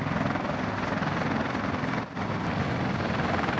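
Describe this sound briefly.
Marine Corps CH-53 heavy-lift helicopter running, with turbine and rotor noise across several edited shots.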